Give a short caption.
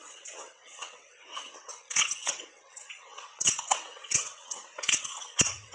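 Matcha-powdered ice being crunched and chewed in the mouth: irregular sharp cracks with softer crackling between.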